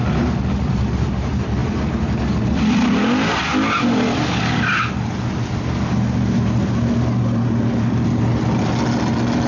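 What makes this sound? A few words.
car engine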